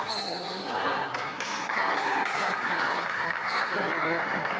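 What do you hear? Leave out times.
Busy table tennis hall: scattered knocks of ping-pong balls on tables and rackets over a steady hubbub of many voices.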